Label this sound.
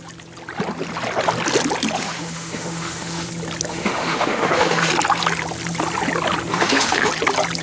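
kayak paddle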